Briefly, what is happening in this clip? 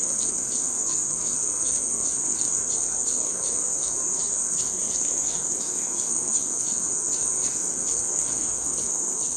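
A steady, high-pitched chorus of insects buzzing without a break, with a faint regular pulsing beneath it.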